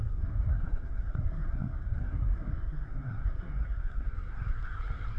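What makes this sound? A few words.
wind noise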